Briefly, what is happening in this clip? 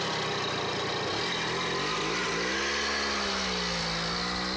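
1965 Famel Foguete moped's 50cc two-stroke engine idling steadily.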